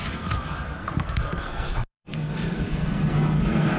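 Outdoor ambience with murmured background voices and a few light knocks, with the sound cutting out completely for a moment about halfway through.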